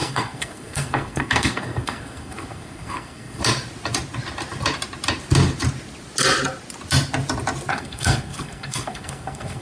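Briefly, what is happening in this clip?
Irregular clicks and light knocks of a screwdriver and hands working the screws of a CPU heatsink-fan assembly inside a desktop computer case.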